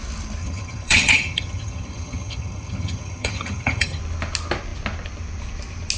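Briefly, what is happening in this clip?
Scattered plastic clicks and knocks from handling small battery-powered mini fans: parts snapping and the battery compartment of a handheld fan being worked.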